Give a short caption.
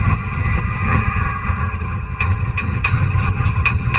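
Dirt-track hobby stock truck's engine running steadily, heard from inside the cab as a deep, constant drone.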